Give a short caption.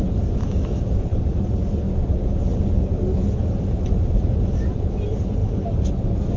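Steady low rumble of a Yutong Nova coach cruising at highway speed, engine and road noise heard from inside the cabin, with a few faint ticks.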